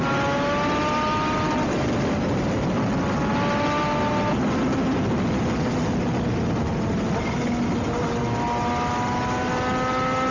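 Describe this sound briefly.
Motorcycle engine pulling hard on a twisty road, its pitch climbing as it accelerates and dropping back at each gear change several times, under heavy wind rush on the microphone.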